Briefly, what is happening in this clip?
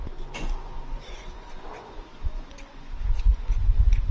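Close-miked chewing of braised pork belly and rice.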